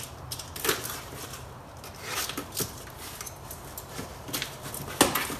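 A small cardboard box being opened by hand: scattered rustles, scrapes and taps as its flaps are pulled open and the contents handled, the sharpest a single knock about five seconds in. A faint steady low hum runs underneath.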